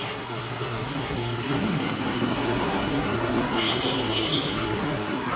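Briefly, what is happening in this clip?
Road traffic noise.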